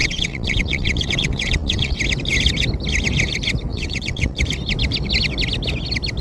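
Kingfisher nestlings giving begging calls: a fast, continuous train of short high chirps, about ten a second, with a few brief pauses, over a low steady rumble.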